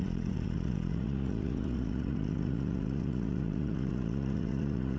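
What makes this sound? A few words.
motorcycle engine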